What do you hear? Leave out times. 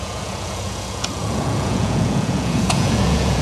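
1997 GMC Safari's 4.3-litre V6 running at idle with the air conditioning on max and the blower on high.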